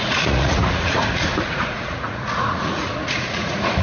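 Ice hockey scramble in front of the net: skates scraping the ice, with sticks and bodies clacking and thudding several times, the loudest knocks about half a second to a second in.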